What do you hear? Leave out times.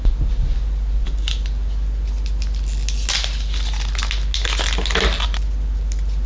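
Gold foil wrappers being peeled and crinkled off small squares of milk chocolate, in several separate crackly bouts, one per square. Between bouts come a few light single taps as the bare chocolate squares are set down on a wooden cutting board.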